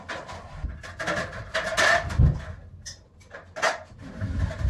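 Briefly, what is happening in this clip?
Metal drywall studs and tracks being handled and slotted into place: irregular metallic scraping and rubbing with clicks, and a few dull knocks.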